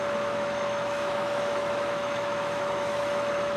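Canister vacuum cleaner running steadily with a constant whine, its brush nozzle being drawn over a cat's fur. The sound cuts off abruptly near the end.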